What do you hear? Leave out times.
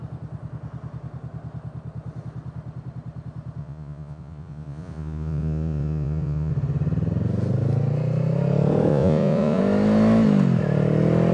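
Motorcycle engine idling.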